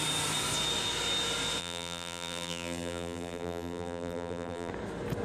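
Built-in hand dryer of an M7 railcar restroom blowing with a high steady motor whine, which winds down and stops about three seconds in. The moving train rumbles underneath throughout.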